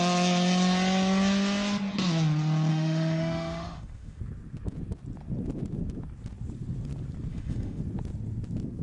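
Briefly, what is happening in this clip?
Two small rally hatchbacks passing one after the other on a gravel stage, each engine revving hard, its pitch dipping sharply and climbing again several times as the driver lifts off and goes back on the throttle through the corner. Each car's sound cuts off suddenly.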